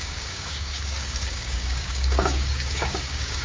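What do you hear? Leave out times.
Chicken tocino sizzling in a frying pan while it is stirred with metal tongs.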